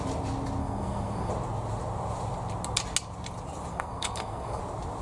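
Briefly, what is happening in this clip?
Light clicks and rustles of a Weihrauch HW77 spring-piston air rifle being handled over a steady low background rumble.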